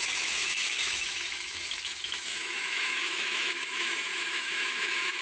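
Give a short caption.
Sliced onions sizzling in hot oil in an aluminium pressure-cooker pot.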